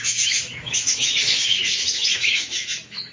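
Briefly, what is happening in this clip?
Budgerigars chattering: a busy, continuous twittering made of many quick short notes.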